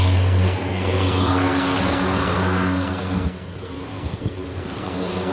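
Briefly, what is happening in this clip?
Hart 40V 20-inch battery-powered lawn mower running as it cuts grass: a steady electric motor and blade hum.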